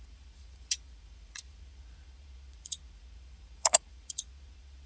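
Computer mouse button clicks: a few scattered single clicks, then a quick double click about four seconds in followed by a softer pair, over a faint steady low hum.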